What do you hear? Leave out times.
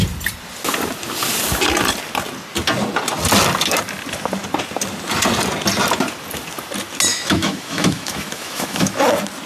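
Gear being handled on a metal tailgate shelf: an irregular string of knocks, clicks and clatters as a carafe, a bottle and a backpack are set down and moved.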